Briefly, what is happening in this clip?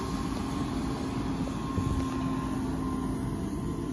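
A ZIU-682 trolleybus drawing near over low street noise.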